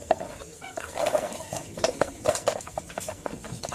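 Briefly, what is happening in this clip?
Native chickens pecking at their feed: many quick, irregular taps.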